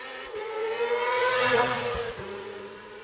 Jacksons Ln, Scarborough, UK - olivers mount road racing ... 2021 ...
bob smith spring cup ... F2 sidecars practice ... dpa 4060s to MixPre3 ...
May 2021